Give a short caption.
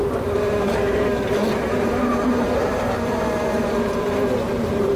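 Honeybee colony humming inside the hive: the wingbeats of many workers blend into a steady drone of overlapping tones that waver slightly in pitch.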